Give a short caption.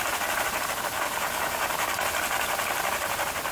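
Wet sand and gravel swishing and rattling in a plastic gold pan as it is shaken and swirled under water, panning out sluice concentrate.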